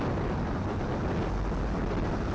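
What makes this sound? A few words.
motorcycle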